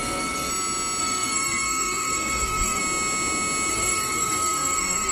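Miniature jet turbine on an RC plane whining steadily during its start-up, several high tones holding level, with air still working through the fuel line.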